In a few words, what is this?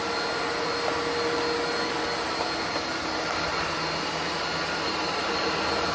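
vacuum cleaner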